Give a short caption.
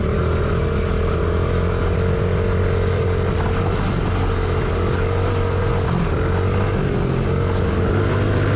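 Honda CRF50's small single-cylinder four-stroke engine being ridden hard, its pitch rising and falling again and again as the throttle opens and closes through the laps and gear changes.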